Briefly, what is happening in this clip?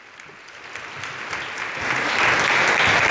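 Audience applause.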